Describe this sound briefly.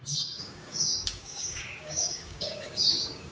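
Adjustable wrench parts being handled and put back together on a tabletop: metal clinking, clicking and scraping in short bursts.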